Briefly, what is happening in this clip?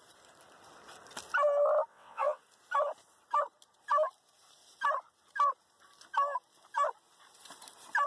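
Hunting dogs barking over and over into a burrow where they have cornered an armadillo.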